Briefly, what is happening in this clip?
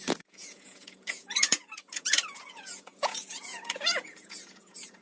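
Clicks and knocks from hands working a plastic switch enclosure and a rotary switch.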